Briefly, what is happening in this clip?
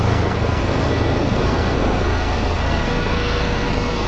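Airbus (Eurocopter) EC135 twin-turbine helicopter flying overhead and away.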